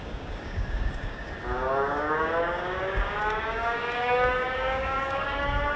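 A warning siren starts about one and a half seconds in and its pitch climbs slowly, over a low rumble of wind and water noise. It is a high-water alarm warning of the acqua alta flood tide.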